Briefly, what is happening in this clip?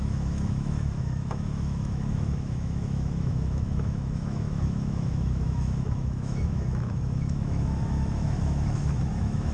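CFMOTO UForce side-by-side's engine running steadily at trail speed, a low even drone, with a few faint ticks late on.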